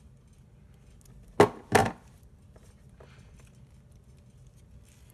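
A razor blade being worked around the outer PVC jacket of a white extension cord to cut it off. Light handling noise is broken by two short, sharp noises about a third of a second apart, about one and a half seconds in.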